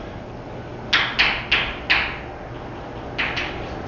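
Chalk writing on a blackboard: four short, sharp strokes and taps between about one and two seconds in, and two more near the end, over a steady low room hum.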